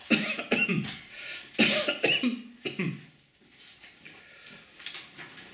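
A man coughing: three hard coughs in the first three seconds, then a few quieter throat sounds.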